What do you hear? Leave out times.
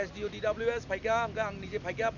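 A man speaking in a language other than English, over a steady low rumble of vehicles.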